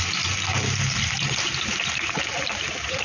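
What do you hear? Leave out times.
Cauliflower florets frying in hot oil in a non-stick kadai: a steady sizzle with many small crackles and pops as the florets go into the oil.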